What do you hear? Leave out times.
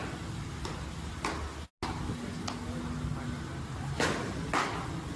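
Hard fastballs smacking into catchers' mitts: two sharp pops close together.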